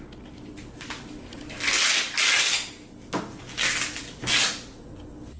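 A strap being fitted onto a small handheld cold-and-heat therapy device: several short rustling, scraping bursts of handling, the longest about one and a half seconds in, then three shorter ones.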